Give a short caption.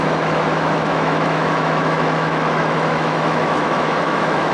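Steady mechanical hum and background noise of a train station hall.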